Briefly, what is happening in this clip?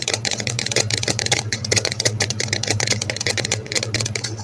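Rapid, dense clicking and scratching from fingers tapping and handling a cardboard box held close to the microphone.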